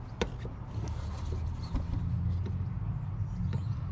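Rubber heater hose and metal hose clamps being handled and fitted in line with a heater hose restrictor, giving a few sharp clicks, the loudest about half a second in, over a steady low rumble.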